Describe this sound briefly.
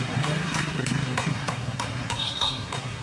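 Meat cleaver chopping roast pork on a thick wooden chopping block.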